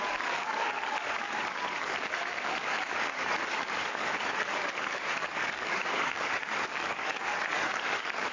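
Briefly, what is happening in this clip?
Large audience applauding steadily.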